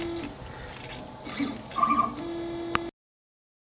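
Stepper motors of a Shapeoko CNC machine moving the gantry from one dot position to the next: short steady whines that stop and start with pauses between moves, cutting off abruptly about three seconds in.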